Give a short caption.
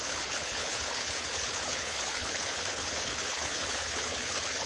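Small, shallow mountain stream flowing steadily over stones: a continuous rush of water.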